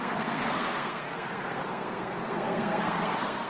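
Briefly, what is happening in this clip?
Road traffic passing.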